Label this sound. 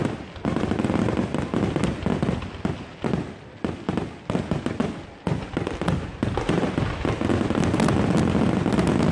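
fireworks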